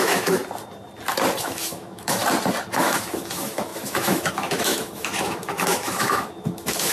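Cardboard box being cut open along its taped seam and its flaps pulled back: a run of irregular scrapes, rips and cardboard rustles.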